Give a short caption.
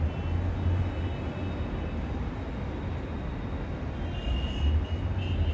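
Street traffic noise coming through an open window.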